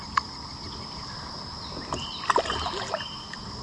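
Fishing kayak sitting on calm water: faint water sounds against the hull, with a sharp click about half a second in and a few light clicks and knocks of gear being handled around two and a half seconds.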